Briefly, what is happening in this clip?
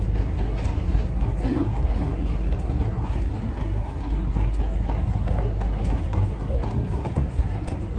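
Hooves of two police horses clip-clopping at a walk on a tarmac road, a steady run of sharp hoof strikes over a low background rumble.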